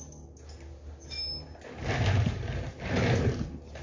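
Hand-tool and parts handling while working on a motorcycle. There is a brief high-pitched ring about one and a half seconds in, then two longer scuffing, rustling sounds.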